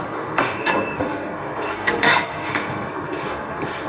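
Spatula scraping and tapping against a paratha on a hot tawa as oil is spread over it: a few short scrapes and light knocks over a faint steady hiss.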